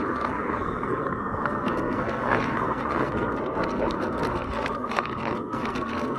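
Steady rushing noise of a bicycle being ridden on a wet street in the rain: moving air and tyre hiss, even in level, with a few faint ticks.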